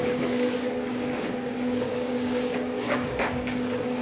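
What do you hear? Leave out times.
Conical dough rounder running with a steady electric-motor hum, with a few light knocks and clicks over it.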